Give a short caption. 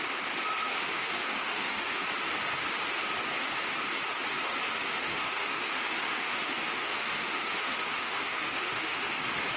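Wide curtain waterfall pouring in many thin strands down a cliff into a rocky pool, with rapids over rocks: a steady, even rush of falling and running water.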